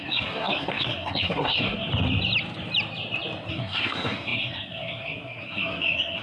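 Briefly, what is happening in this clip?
Newly hatched Brahma chicks peeping: many short, high peeps in quick runs, several chicks calling at once.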